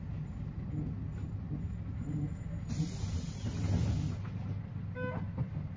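PAZ-320402-05 bus running, its engine rumbling steadily. About halfway through comes a loud hiss of compressed air lasting about a second and a half, then a short beep.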